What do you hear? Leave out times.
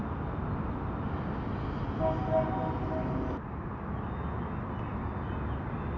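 Steady outdoor city noise: a continuous rumble of distant road traffic, changing slightly at two cuts.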